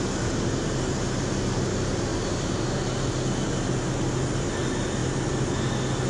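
Steady industrial machinery noise: a constant low hum under an even hiss, without change.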